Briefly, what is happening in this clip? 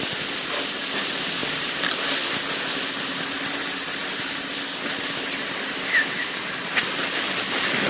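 Oxy-fuel cutting torch hissing steadily as it burns through thick steel plate.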